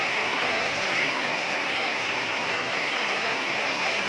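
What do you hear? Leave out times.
Heavy typhoon rain with wind, a steady hiss of falling water.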